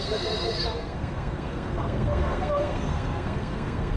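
City street ambience: a steady low rumble of road traffic, with voices of passers-by talking in the background. A short high-pitched tone sounds for about the first second and then cuts off.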